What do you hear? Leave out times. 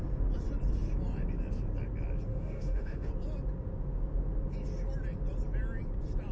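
Road and engine noise inside a moving car's cabin.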